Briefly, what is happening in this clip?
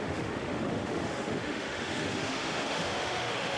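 Steady wind rushing over the microphone, with the rumble of a departing train fading into the distance underneath.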